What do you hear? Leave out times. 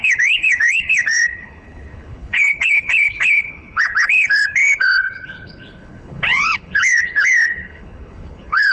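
Bird calls imitated by blowing on a leaf held between the lips: loud, shrill chirps and warbling whistles, in short phrases of quick rising and falling notes with a few held tones and brief pauses between phrases.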